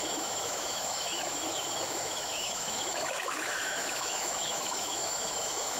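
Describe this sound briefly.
Water sloshing and splashing as a person wades knee-deep in a shallow river and reaches into it.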